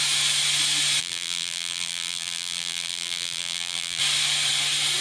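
Prestige Popular aluminium pressure cooker releasing steam in a steady hiss: the pressure-release 'whistle' that shows the cooker is up to pressure.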